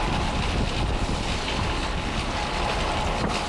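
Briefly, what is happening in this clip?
Wind buffeting a bicycle-mounted action camera's microphone while riding, over tyre and road rumble.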